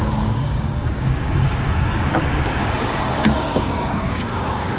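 Steady low engine and road rumble heard inside a car, with two sharp clicks about a second apart just past the middle.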